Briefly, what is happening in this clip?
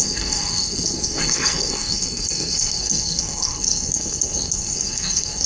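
Night insects, crickets among them, trilling steadily in a high, fast-pulsing chorus. Scattered faint ticks run through it.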